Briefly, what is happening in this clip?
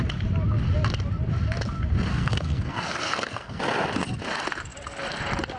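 Slalom skis carving and scraping on hard-packed snow, with repeated sharp hits and wind rumbling on the microphone.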